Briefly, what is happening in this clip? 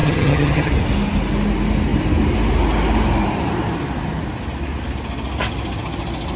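Road traffic on a city street.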